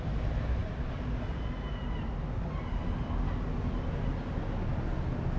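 Street ambience: a steady low rumble of road traffic and vehicle engines, with a few faint high cries about one and a half to two and a half seconds in.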